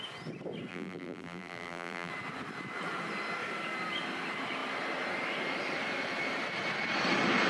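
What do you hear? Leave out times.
Airbus A321-211 airliner's CFM56 turbofan engines on landing approach, growing steadily louder as it comes in low and passes overhead.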